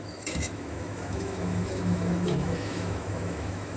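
A spoon faintly clicking against a kadai twice, about two seconds apart, as a spoonful of ghee is dropped in, over a low steady hum.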